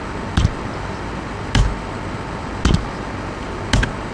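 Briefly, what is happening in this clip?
Computer keyboard keys struck one at a time.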